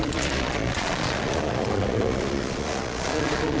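Indistinct talk of several people in a large, echoing hall, with a few sharp clicks in the first second or so.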